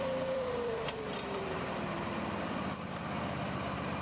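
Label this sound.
welder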